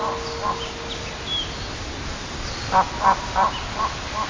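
A run of short, nasal honking calls from an animal or bird: two near the start, then five in quick succession about three seconds in, with faint high chirps of small birds over them.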